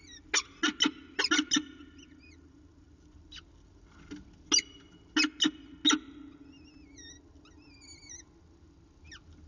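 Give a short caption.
Peregrine falcons calling during a prey delivery at the nest.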